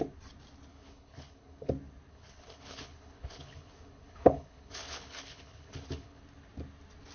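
Floured zucchini pieces dropped one at a time into beaten egg in a bowl: several soft plops, the loudest about four and a half seconds in, with brief rustles of the plastic bag the pieces are taken from.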